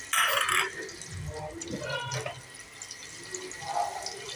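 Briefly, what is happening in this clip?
Ginger-garlic paste and whole spices frying in hot oil, ghee and butter in an aluminium pot, giving a faint, uneven sizzle and crackle.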